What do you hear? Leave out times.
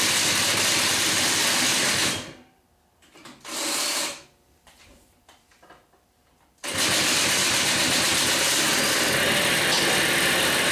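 Engine of a 1978 Lazer moped that sat outside for 32 years, cold-starting.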